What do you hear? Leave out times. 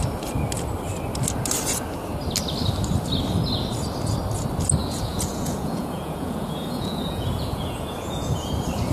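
Hand-held sharpening stone stroked along the steel edge of a Cold Steel Special Forces shovel to knock off a burr.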